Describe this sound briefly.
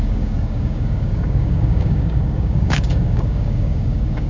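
GMC Yukon Denali's V8 engine idling steadily with a low rumble. A few sharp clicks sound over it.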